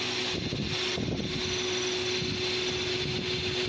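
Hydraulic peanut oil press running: a steady mechanical hum with a constant tone over a rough, even rumble.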